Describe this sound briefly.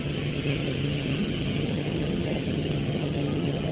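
Steady rush of ocean surf mixed with wind buffeting the microphone, a dense low noise that holds level without breaks.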